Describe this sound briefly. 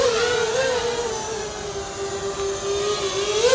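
Diatone Blade 250 quadcopter's four Multistar Elite 2204 2300 kV brushless motors whining in flight: a steady buzzing hum with many short swoops up and back down in pitch and loudness as the throttle is blipped.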